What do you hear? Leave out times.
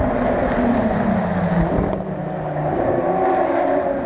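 Racing car engines running in the pit lane during a pit stop, their pitch shifting.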